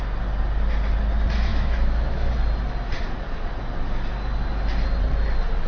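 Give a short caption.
MAN Lion's City G articulated city bus heard from inside its passenger cabin while under way.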